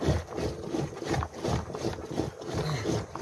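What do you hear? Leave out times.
Wooden churning stick (madani) spun back and forth by a pulled cord in a pot of curd, churning butter for ghee: a steady rhythmic sloshing and knocking with each pull.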